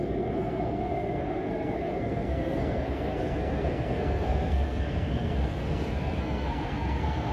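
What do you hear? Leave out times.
Lahore Orange Line metro train running into an underground station: a steady rumble with a thin whine that slides down in pitch as the train slows.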